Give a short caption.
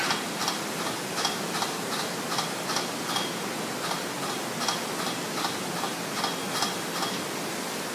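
Construction site din.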